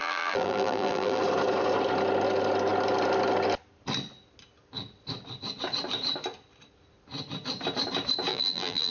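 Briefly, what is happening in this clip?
A fine-bladed hand frame saw cutting into a Nordic gold euro coin clamped in a vise, with fast back-and-forth strokes and a high ringing from the metal.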